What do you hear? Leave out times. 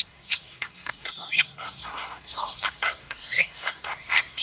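Javan myna singing a long, varied run of quick chirps, whistles and rapid note strings.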